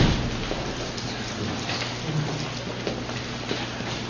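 A sharp thump right at the start that dies away within half a second, then steady room noise with a low hum and a few faint ticks.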